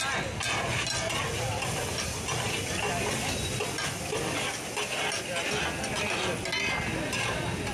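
Metal spatulas scraping and clattering on a large flat griddle (tawa) as pav bhaji pulav is stirred and chopped, over a steady sizzle of frying.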